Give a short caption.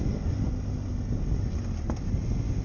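Motorcycle engine running under way, its pitch climbing and dropping again and again as the rider accelerates and changes gear, under a heavy rumble of wind on the helmet-mounted microphone.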